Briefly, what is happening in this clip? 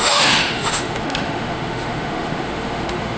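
Milwaukee M18 cordless impact driver driving a 1-inch drywall screw into a wooden board, with a high steady whine.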